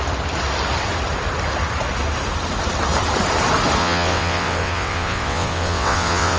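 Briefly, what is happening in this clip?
Small waves breaking and washing on a shore.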